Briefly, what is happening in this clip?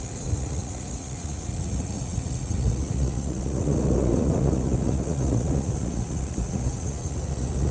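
Wind noise buffeting the microphone of a camera on a moving bicycle, with tyre and bike noise on tarmac.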